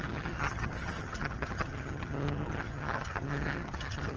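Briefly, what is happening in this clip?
Downhill mountain bike riding fast down a dry dirt trail: knobby tyres rolling and rattling over the rough ground with steady wind rush on the action camera's microphone.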